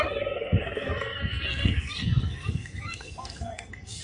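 Women's voices calling out across a sports field: a loud, held call at the very start, then fainter scattered shouts from players further off.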